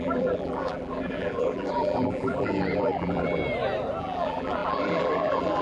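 Crowd of spectators talking and calling out over one another, many voices at once, growing a little louder toward the end.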